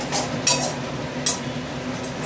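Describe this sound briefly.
Metal utensils and dishes clinking and scraping as a cook handles pots and bowls, with about six sharp clinks spread through, over a steady low hum.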